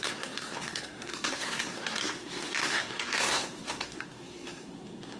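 Brown kraft-paper mailer crinkling and rustling as it is opened by hand and its contents pulled out, in many quick irregular rustles that are busiest in the middle and die down near the end.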